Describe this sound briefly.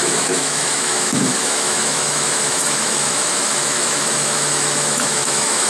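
An electric fan running steadily with a faint hum. A few light clicks of metal drawer pulls being handled on the painted wooden dresser drawers.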